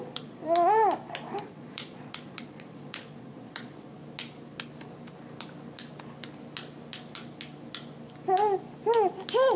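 Sharp clicks at an uneven beat, roughly one to two a second, kept as a beat while a baby is bounced in a dance. Short high-pitched vocal sounds that rise and fall come about a second in and again several times in the last second and a half.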